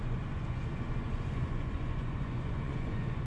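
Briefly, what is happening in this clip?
Kenworth T800 dump truck's diesel engine running steadily, heard from inside the cab as it rolls slowly over a dirt site.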